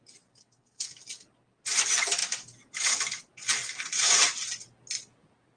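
Loose metal PC screws rattling and clinking as a hand rummages through a mixed stash of them, in several rattling stretches, with one sharp click near the end.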